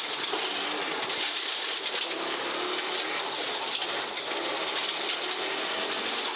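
In-car sound of a 1983 Audi Quattro Group B rally car at speed on gravel: a loud, steady hiss of tyres and gravel against the car, over the note of its turbocharged five-cylinder engine.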